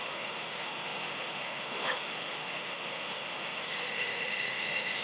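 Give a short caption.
Dough-processing machine running, its round-belt conveyor of many red belts turning over stainless steel rollers: a steady mechanical whir with several high whining tones.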